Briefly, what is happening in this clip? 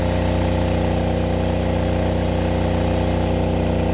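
Fire brush truck's engine running in a loud, steady drone, heard close up from the truck's rear deck.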